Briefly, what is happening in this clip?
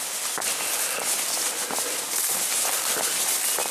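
A hiker's footsteps through tall grass, with irregular rustling and clicks as the boots and legs brush the grass.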